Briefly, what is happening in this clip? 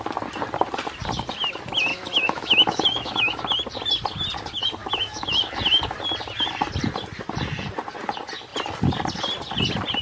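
A brood of ducklings peeping in quick, high-pitched runs while they peck feed from the bottom of a plastic tub, their bills clicking on the plastic.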